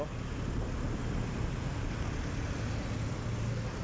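Steady rushing noise of wind and road from a Honda Click 125i scooter riding over grooved, scraped concrete, with a steady low hum underneath.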